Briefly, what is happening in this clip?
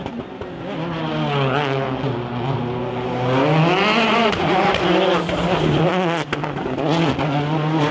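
Citroën DS3 WRC's 1.6-litre turbocharged four-cylinder rally engine at full race pace: it revs hard up through the gears, drops off for each corner and climbs again, over and over, with sharp pops in between. The tyres squeal as the car slides through the corners.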